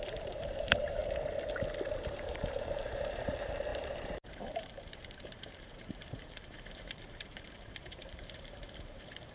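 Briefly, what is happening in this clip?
Underwater ambience picked up by a submerged action camera: a steady muffled wash of water with a few faint sharp clicks.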